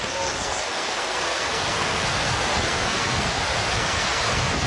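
Shallow river riffle rushing steadily, with gusts of wind buffeting the microphone from about one and a half seconds in. A few brief high chirps near the start.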